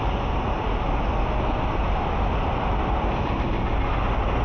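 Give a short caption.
Steady road noise of a car driving at highway speed: an even rush of tyres and wind with no rise or fall.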